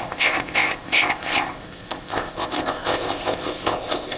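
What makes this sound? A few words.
ball bearing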